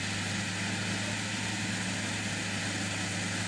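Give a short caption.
JCB Fastrac 8250 tractor running under load, driving an FAE UMM/S 225 forestry mulcher through brush and soil: a steady engine drone with the rotor's rush.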